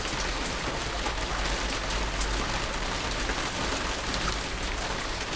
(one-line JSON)
{"title": "Pierres, France - Storm", "date": "2017-08-10 14:30:00", "description": "A small storm is falling on an outhouse. It's not long, but in a few time there's a lot of rain. Drops clatter on a big plastic pane.", "latitude": "48.59", "longitude": "1.58", "altitude": "112", "timezone": "Europe/Paris"}